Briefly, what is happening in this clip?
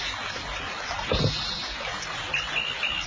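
Outdoor ambience by a river.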